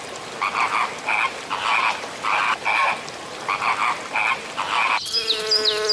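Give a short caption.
A run of short calls from different animals.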